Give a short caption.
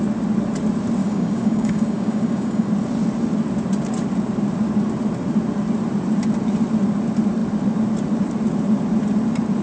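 Steady low cabin hum inside a Boeing 757-200 airliner taxiing at low engine power.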